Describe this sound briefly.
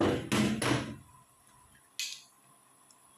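Kitchenware knocking and clinking as a frying pan and oil bottle are handled.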